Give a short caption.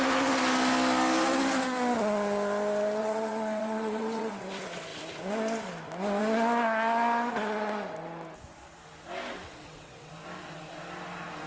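Several rally cars at full throttle on a gravel stage, one after another. The engines rev up hard and drop sharply at each gear change or lift-off, with a loud hiss of tyres and flung gravel as each car slides past.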